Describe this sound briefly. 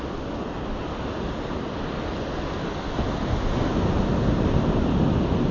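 Ocean surf breaking and washing up the beach, with wind rushing over the microphone; the wash swells louder a few times.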